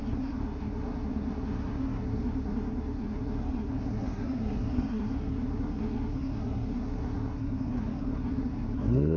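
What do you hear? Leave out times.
Kawasaki Ninja H2's supercharged inline-four idling steadily.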